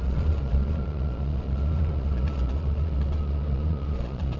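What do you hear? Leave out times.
Cabin noise inside an Embraer ERJ-145 regional jet landing: a steady low rumble of airflow and its rear-mounted Rolls-Royce AE 3007 turbofans.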